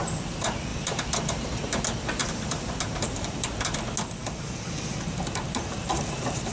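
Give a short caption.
Screwdriver and hand work on plastic and metal parts.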